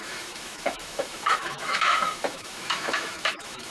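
A makeup brush picking up blue eyeshadow from an eyeshadow palette: a string of light, irregular taps and clicks, with a short scratchy scrape about halfway through.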